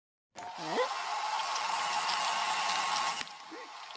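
Electric hair dryer blowing, a steady rushing hiss with a thin whine, switching on about half a second in and dropping to a lower level shortly before the end.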